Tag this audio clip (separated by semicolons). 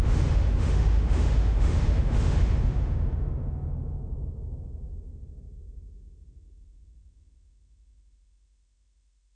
Submarine; Deep